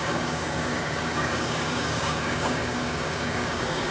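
Hardinge HLV CNC lathe running steadily, its spindle turning a rifle barrel while the tool makes a dry finishing cut on the tenon, with a low hum that comes and goes.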